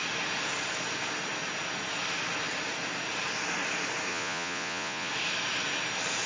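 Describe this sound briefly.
Vacuum cleaner running steadily on carpet.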